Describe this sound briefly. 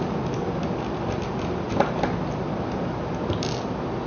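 Small clicks and light scrapes of a fine Phillips screwdriver working screws out of a laptop's hard-drive bracket.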